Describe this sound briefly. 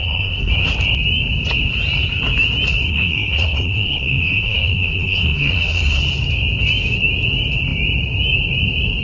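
Steady chorus of crickets trilling, with a few scattered sharp taps.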